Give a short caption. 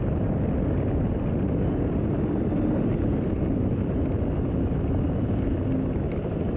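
Sea-Doo RXT-300 personal watercraft under way, its supercharged three-cylinder Rotax engine running at a steady cruising note over a loud rush of water.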